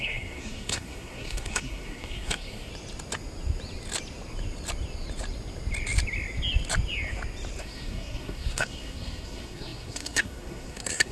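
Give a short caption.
Outdoor countryside ambience.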